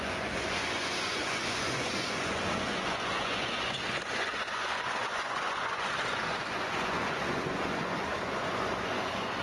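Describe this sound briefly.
Electric model King class locomotive running round the layout with its train: a steady whirr of the motor and wheels on the rails.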